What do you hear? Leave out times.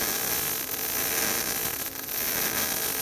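MIG welding arc running a fillet weld.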